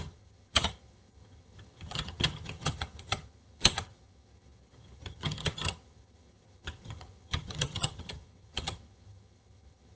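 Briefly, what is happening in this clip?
Typing on a SteelSeries 6Gv2 mechanical keyboard with Cherry MX Black switches: short bursts of keystrokes as each answer is typed and entered, separated by pauses.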